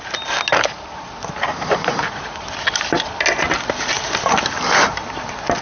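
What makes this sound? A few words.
drill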